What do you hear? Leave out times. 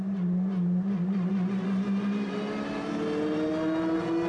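Supercar engine running at fairly steady revs, its pitch drifting slowly up and down.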